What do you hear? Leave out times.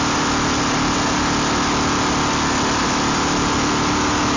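Jet boat's carbureted inboard engine running hard at speed through open exhaust headers, very loud and steady.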